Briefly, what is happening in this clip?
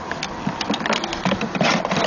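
Irregular clicks, knocks and rattles of a Singer sewing machine and its carrying case being handled.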